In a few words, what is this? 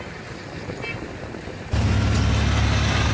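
combine harvester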